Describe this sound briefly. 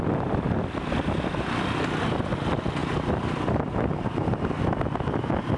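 Three-wheeled motorcycle taxi running steadily at riding speed, engine and road noise heard from the passenger seat, with wind buffeting the microphone.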